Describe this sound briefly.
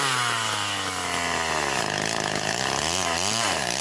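Homelite C-5 two-stroke chainsaw cutting through a thick log, its engine pitch sagging and recovering under load.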